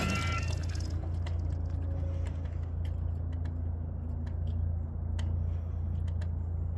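A faulty level-crossing yodalarm with a strange-sounding warbling tone cuts off about half a second in, once the barriers are fully down, just after a sharp knock. A steady low hum follows, with a few faint ticks.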